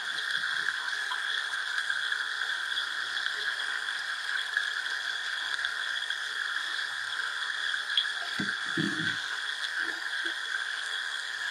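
Potatoes and tomatoes frying in hot oil in a steel pan: a steady sizzle, with a brief low thump about eight and a half seconds in.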